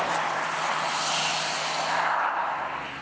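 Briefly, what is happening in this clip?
Porsche Taycan Turbo S's electric drive motors whining over tyre noise as the car drives past.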